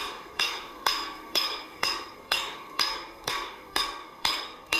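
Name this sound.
hammer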